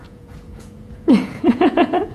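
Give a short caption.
A person's voice.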